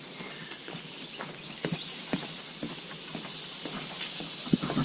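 A hiker's footsteps walking from a dirt trail onto a wooden plank footbridge, about two steps a second, with a cluster of louder knocks on the boards near the end.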